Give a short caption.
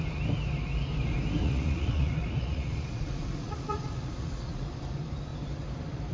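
Car driving slowly in city traffic, heard from inside.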